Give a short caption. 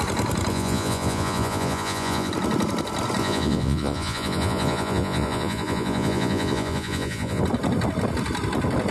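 Two-wheel walking tractor's single-cylinder diesel engine running steadily and loudly while it pulls through a flooded rice paddy on cage wheels.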